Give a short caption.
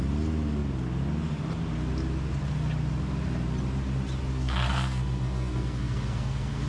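Can-Am Maverick side-by-side engine running and revving up and down as it crawls over rocks.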